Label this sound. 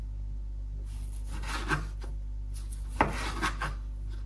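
food preparation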